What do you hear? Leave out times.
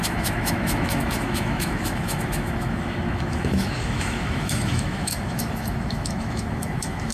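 Small metallic clicks and ticks of a folding knife being reassembled with a precision screwdriver: the bit working in a screw, and parts and tools handled and set down.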